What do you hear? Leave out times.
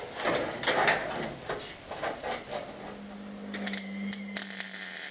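Shop work noise: a run of knocks and clatter from tools and parts being handled.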